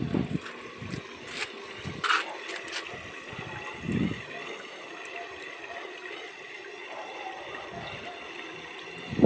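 Steady trickle of running water in an aquaponics fish tank. Over it come a few brief splashes and knocks, and near the end a louder double thump.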